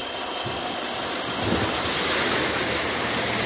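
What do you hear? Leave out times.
A pickup truck driving through deep floodwater, its engine running as water rushes and splashes around its wheels.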